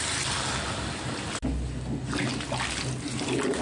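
Water poured into a hot wok of sautéed spice paste, tofu and potato, a steady rushing hiss that cuts off sharply about one and a half seconds in. After that, a spatula stirring the now-watery mixture with light scrapes and knocks.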